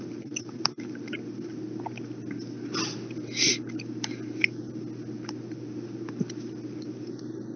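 Chips being chewed close to the microphone: scattered crisp crunches and mouth noises over a steady low hum.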